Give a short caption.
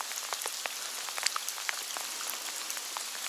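Steady rain falling on the water's surface: an even hiss scattered with many small, irregular drop ticks.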